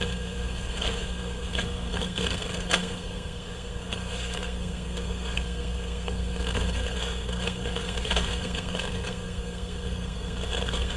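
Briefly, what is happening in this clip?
Heathkit T-3 signal tracer's speaker in its noise-test position, playing a faint hiss and hum broken by irregular crackles and pops.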